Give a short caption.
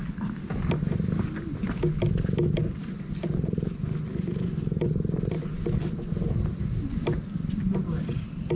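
Brown tabby cat purring with a continuous low, pulsing rumble as it is stroked, with scattered small rustles and clicks and one sharper, louder knock late on. A steady high-pitched buzz runs underneath.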